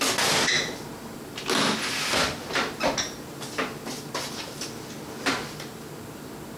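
Knocks and clatters of things being handled on a kitchen counter, about eight sharp ones in the first five and a half seconds. After that only a faint steady room hum.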